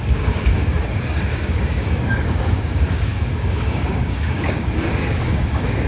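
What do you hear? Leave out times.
Tank cars of a freight train rolling past: a steady low rumble of steel wheels on the rails.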